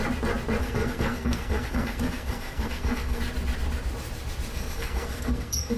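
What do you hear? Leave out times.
Fine 0000 steel wool rubbed back and forth by hand over the painted steel lid of an old toolbox, a steady scratchy scrubbing made of quick repeated strokes as the paint is worn through.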